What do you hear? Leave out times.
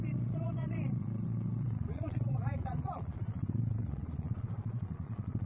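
Small motorcycle-type engine running under load while the vehicle is driven, its pitch dropping and rising again several times as it slows and picks up speed.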